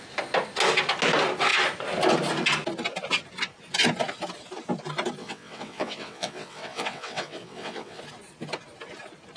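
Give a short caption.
Irregular clicks, taps and rustling as a trunk-release cable and its plastic clips are handled and pushed into place along the underside of a Honda Civic's steel trunk lid.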